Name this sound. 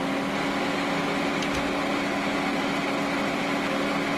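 car engine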